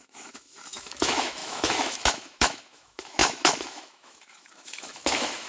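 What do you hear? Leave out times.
9mm Glock 34 pistol firing a stage of rapid shots in quick pairs and short strings, with short pauses between groups as the shooter moves between positions.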